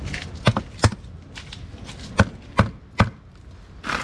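A knife being driven through a kyphosus fish on a wooden cutting board, its spine struck with a block of wood as a mallet: a series of sharp, irregularly spaced knocks.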